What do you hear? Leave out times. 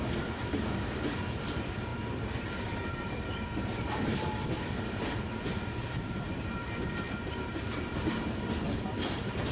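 Loaded or empty coal cars of a long freight train rolling steadily past at close range: a continuous rumble of steel wheels on rail with clickety-clack from the rail joints. A thin, steady, high squeal from the wheels runs over it.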